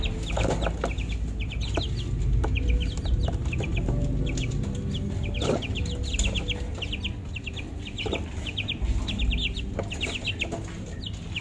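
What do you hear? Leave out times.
Month-old chicks calling in a wire cage: quick runs of high chirps keep repeating, with some short lower clucking notes and now and then a sharp knock.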